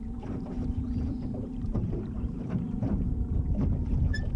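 Wind blowing across the microphone in a low, steady rumble, over the faint steady hum of an electric trolling motor pushing an aluminum jon boat through choppy water.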